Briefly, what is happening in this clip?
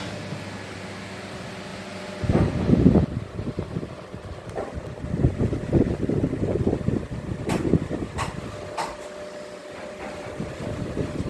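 Steady ventilation hum inside a railway coach, with scattered knocks and footsteps on the coach floor as someone walks the aisle.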